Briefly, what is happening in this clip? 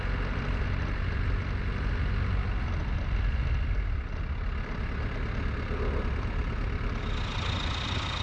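Cummins 4BT 3.9-litre turbo diesel four-cylinder running. It is first heard from inside the cab while driving.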